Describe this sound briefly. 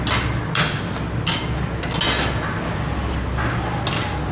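Steel sewing pins clicking against a metal pin tin as they are picked out and handled: a dozen or so sharp, light ticks at uneven intervals, over a faint low hum.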